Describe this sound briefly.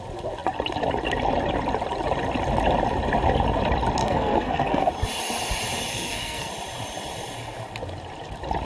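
Scuba regulator breathing heard underwater.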